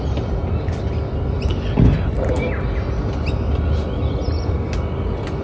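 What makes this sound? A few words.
car engine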